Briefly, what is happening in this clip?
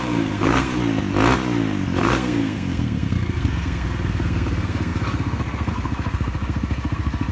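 Kawasaki KLX150's single-cylinder four-stroke engine idling through an aftermarket Norifumi slip-on muffler.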